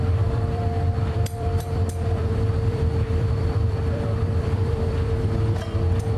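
Steady foundry machinery drone with a constant mid-pitched hum, broken by short runs of sharp metal clinks, three about one and a half seconds in and three more near six seconds, while molten aluminium is ladled into steel casting moulds.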